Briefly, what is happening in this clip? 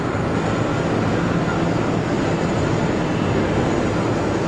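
Steady, even roar of an Airbus A380's four jet engines heard from a distance as the airliner rolls along the runway after landing.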